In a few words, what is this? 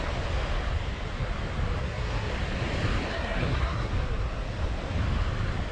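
ocean waves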